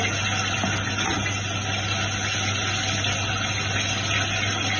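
A steady, even rushing noise with a low hum underneath, and two faint clicks about a second in.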